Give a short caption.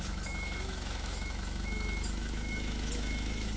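Sand-laden dump truck reversing.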